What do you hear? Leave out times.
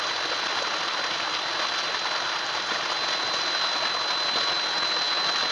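Tubewell pump running steadily, a continuous mechanical clatter mixed with rushing water, with a thin steady high whine over it.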